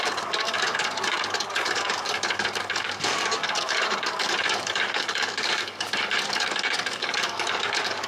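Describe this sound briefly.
Continuous rapid mechanical rattling and clattering over a steady low hum.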